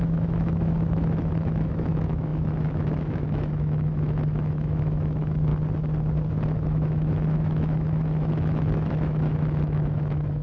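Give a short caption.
Sport motorcycle engine holding a steady drone while cruising, with wind rushing over the microphone.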